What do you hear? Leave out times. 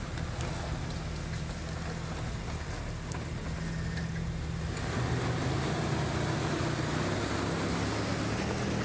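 Jeep Wrangler's engine running at low revs under load as it crawls over a rutted dirt step, with scattered knocks and scrapes from the tyres and brush.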